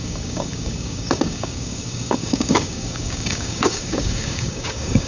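A handful of sharp metallic clicks and clinks as refrigerant hoses' brass fittings are handled and connected, the loudest about one and a half seconds in.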